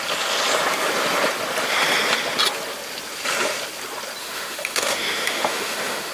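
Water sloshing and splashing at a waterhole's edge as African elephants drink, in soft swelling waves, with a few sharp clicks a little past the middle.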